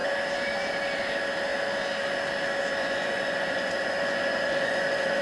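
Steady drone of an old TV broadcast's background sound: an even hiss with a few unchanging whining tones and no clear rhythm or separate events.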